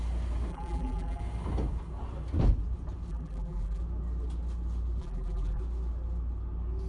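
Inside a Tobu 9050 series electric commuter train car (motor car MoHa 9552): a steady low rumble of the train, with a short loud thud about two and a half seconds in.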